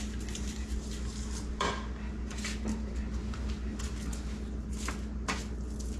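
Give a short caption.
Light kitchen handling sounds: scattered small clicks and taps of a seasoning shaker and paper plate on a granite counter while fish fillets are seasoned, over a steady low hum.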